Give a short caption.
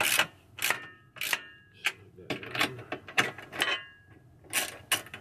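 Ratchet wrench clicking in quick, irregular runs with short pauses as nuts are run down onto the mounting bolts of a steel fridge slide bracket.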